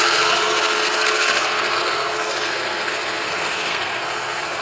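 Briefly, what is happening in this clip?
An EMD SW1500 switcher locomotive's diesel engine running steadily as the locomotive rolls slowly forward with a string of freight cars.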